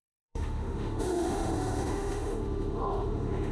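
Car engine idling steadily, starting just under half a second in after a moment of silence, with a burst of hiss about a second in and brief voices near the end.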